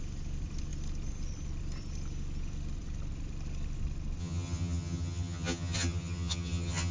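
Boat motor running steadily: a low rumble with a steady hum under it. A few sharp clicks come about five and a half seconds in.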